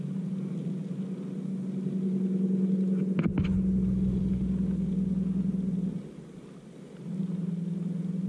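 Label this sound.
fishing reel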